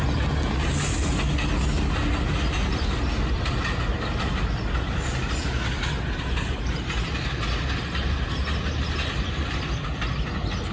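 New York City subway train pulling away along elevated track, a low rumble with wheel clicks over the rail joints, fading steadily as it recedes.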